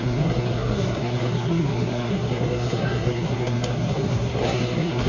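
Steady low mechanical hum with a constant drone, unchanging throughout.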